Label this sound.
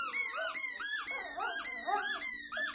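squeaky toy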